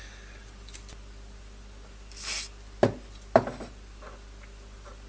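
Handling noises while a cotton swab scrubs a circuit board clean: a brief scrape, then two sharp knocks about half a second apart and a few faint taps, over a low steady electrical hum.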